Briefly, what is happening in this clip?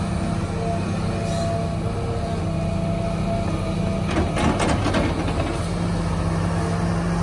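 Hitachi hydraulic excavator's diesel engine running steadily under load while it digs and swings through mud.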